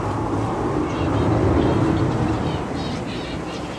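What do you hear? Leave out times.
Small aviary birds chirping in short high calls scattered throughout, over a steady machine hum from the aviary's fans and misting system.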